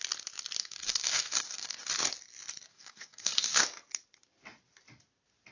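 Foil trading-card pack (Panini Megacracks) being torn open, its wrapper crinkling steadily for about two seconds, with a louder crackle a little before four seconds in. Then a few light taps and rustles as the card stack comes out.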